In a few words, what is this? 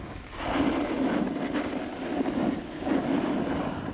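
snow carving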